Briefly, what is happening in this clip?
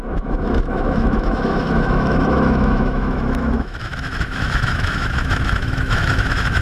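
Jetboat under way on a river: a steady engine drone over rushing water.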